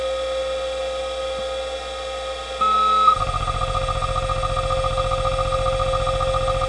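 Seagate ST-157A-1 40 MB 3600 RPM IDE hard drive running with a steady whine. About three seconds in, a fast, even low chatter sets in over the whine: the drive seeking in the factory test mode its jumper is set for.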